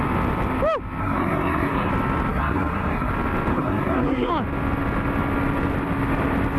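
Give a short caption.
Honda CB600F Hornet's inline-four with an Atalla 4x1 exhaust, cruising at a steady highway speed under heavy wind rush on the microphone. The engine note holds nearly level, with a few brief dips.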